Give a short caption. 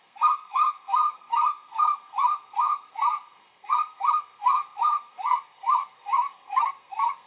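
Whistled uru (spot-winged wood-quail) calls.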